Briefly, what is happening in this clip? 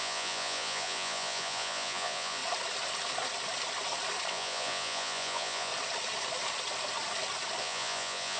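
Small waterfall of several thin streams spilling over mossy rocks and splashing into a pool.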